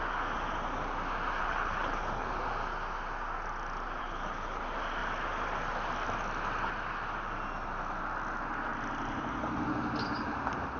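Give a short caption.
Road and wind noise of a car driving, heard from inside the moving vehicle.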